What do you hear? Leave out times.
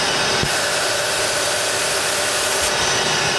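Rug Doctor carpet-cleaning machine running steadily, its vacuum motor sucking water and dirt back through the upholstery hand tool as it is worked over car fabric.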